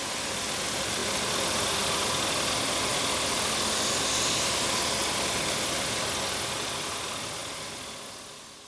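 A loud, steady rushing noise with a faint low rumble underneath, fading out over the last two seconds.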